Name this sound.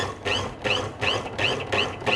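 food processor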